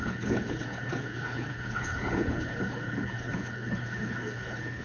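Steady hum and a thin high whine from a stopped electric train's equipment, with faint voices of people talking in the background.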